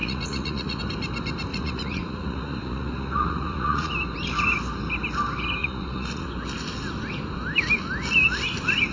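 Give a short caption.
Woodland birdsong over a steady low background hiss.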